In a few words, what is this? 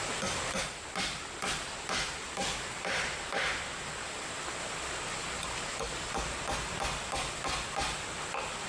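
hand tool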